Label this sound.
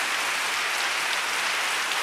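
applause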